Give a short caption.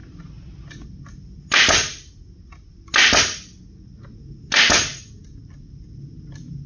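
Pneumatic upholstery stapler firing staples through faux-leather vinyl into a wooden console: seven sharp shots at uneven intervals, each with a brief hiss of air after it.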